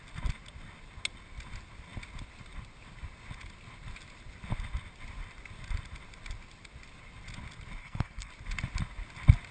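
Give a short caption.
Mountain bike riding over a grassy and rocky dirt trail: a continuous low rumble of the tyres and frame with frequent knocks and rattles as it goes over bumps.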